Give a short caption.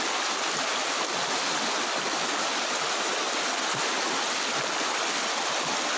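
Stream water rushing and splashing over rocks in a steady, even rush.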